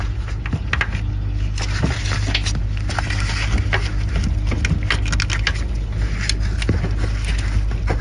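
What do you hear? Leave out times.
Hand ratchet clicking as it loosens the alternator's 15 mm mounting nut.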